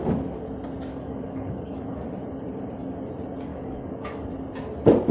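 Light taps and rattles of a folding metal-and-plastic clothes drying rack being handled and adjusted, over a steady low hum, with two louder knocks about five seconds in.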